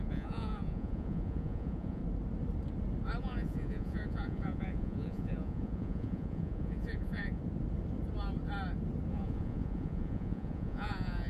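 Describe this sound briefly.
Steady road and engine noise heard inside a car's cabin while driving at highway speed, with a voice talking on and off over it.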